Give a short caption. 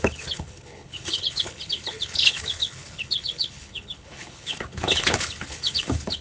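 Baby chicks peeping: short high peeps in quick runs of two to four, over and over, with a few brief rustling noises in between.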